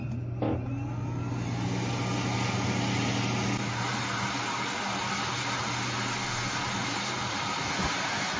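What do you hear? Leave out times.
Hot air rework station blowing a steady stream of air while desoldering a suspected shorted ceramic capacitor from a laptop motherboard.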